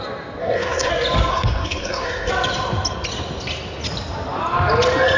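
Live basketball court sound: a ball bouncing on the hardwood floor in scattered thuds, one louder about one and a half seconds in, with sneakers squeaking on the court near the end and faint voices in the hall.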